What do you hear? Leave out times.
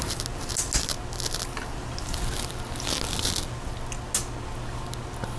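Cooked king crab leg shells cracking and snapping as they are broken apart by hand and the meat pulled out, in scattered sharp cracks.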